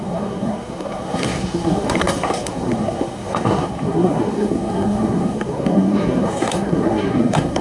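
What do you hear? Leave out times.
New Year's fireworks going off.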